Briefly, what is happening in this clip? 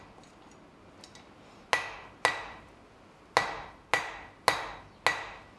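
Hand hammer striking a hot steel bar on an anvil, drawing out a taper.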